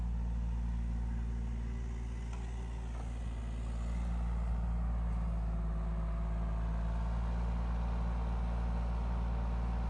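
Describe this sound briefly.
Compact excavator's diesel engine running steadily, its note swelling and easing a few times as the machine works.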